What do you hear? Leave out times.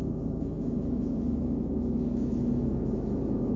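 A 39-inch Nepalese wind gong sounds a dense, steady low hum with many overtones that swell and fade. It is kept going by light, repeated strokes of a hard rubber ball mallet.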